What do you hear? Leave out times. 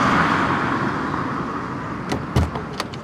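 A car passing on the street.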